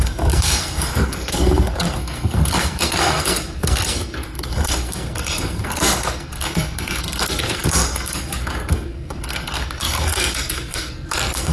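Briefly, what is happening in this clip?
Toy Plymouth Prowler model car clicking, creaking and cracking under bare feet as they press down and step on it, its wheels working loose. The clicks come in an irregular patter.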